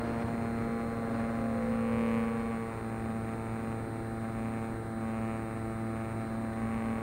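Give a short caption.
Mini Talon FPV plane's electric motor and propeller heard from the onboard camera: a steady droning hum in flight.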